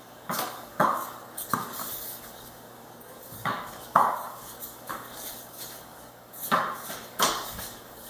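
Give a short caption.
Rackets hitting a ball back and forth in a rally, each hit paired with the ball bouncing on a concrete floor.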